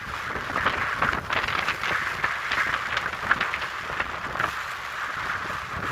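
Wind and sea noise under sail: a steady rush of choppy water with many small crackling splashes, mixed with wind on the microphone.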